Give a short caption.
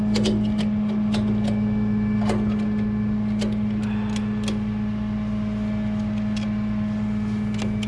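Tow truck engine running steadily underneath.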